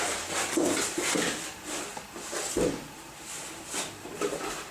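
A cardboard box and its packing being handled: rustling as a foam insert and a packing sheet are lifted out, with a few soft knocks of cardboard.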